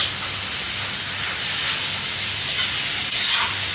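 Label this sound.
wok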